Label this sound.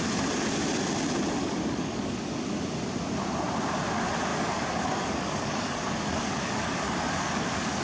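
ocean surf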